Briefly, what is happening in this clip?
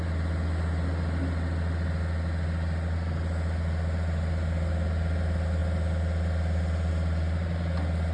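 Bobcat mini excavator's diesel engine running steadily at idle, a constant low hum.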